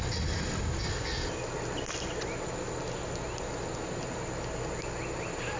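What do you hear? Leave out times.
Insects droning in a steady high-pitched chorus.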